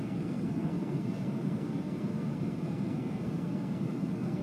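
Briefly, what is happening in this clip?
Steady cabin noise inside a Boeing 737-900 on approach with flaps extended: the deep, even rumble of its CFM56-7B engines and the airflow, heard from a window seat over the wing.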